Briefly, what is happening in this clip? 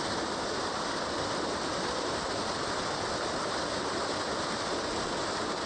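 Steady rushing and splashing of water where an inflow jet churns up into the trout pond.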